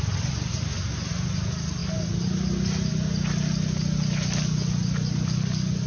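Steady low hum that grows stronger about one and a half seconds in, like a distant engine, with a faint steady high whine and a few soft crackles of dry leaves underfoot.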